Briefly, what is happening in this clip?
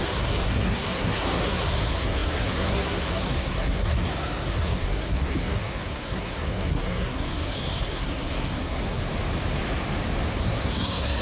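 Hurricane wind rushing steadily through palm fronds and trees.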